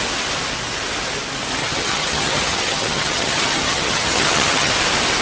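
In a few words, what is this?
static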